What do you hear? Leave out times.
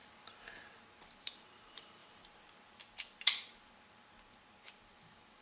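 Metal clicks and small scrapes of a full-metal Colt 1911 CO2 airsoft pistol's slide being worked back onto its frame during reassembly. About a dozen scattered sharp clicks.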